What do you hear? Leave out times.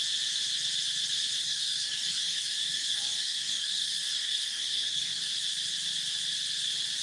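Steady, shrill insect chorus droning without pause at one high pitch, with fainter overtones above and below.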